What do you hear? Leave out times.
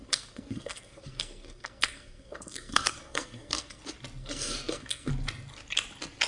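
Close-miked chewing and biting of food: a dense run of crisp crunches, with raw cucumber slices among what is being bitten and chewed.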